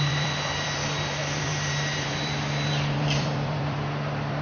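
A steady low hum with a faint high whine over an even hiss, and a brief swishing sweep about two and a half seconds in.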